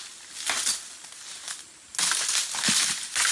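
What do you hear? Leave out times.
Dry palm fronds and undergrowth being cut and dragged by hand: three sharp chopping strikes.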